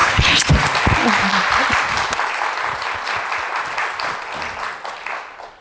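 Studio audience applauding steadily, then fading out over the last second or two.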